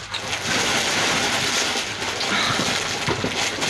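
Rustling of paper and packaging with a few light clicks and knocks, and a louder rustle near the end.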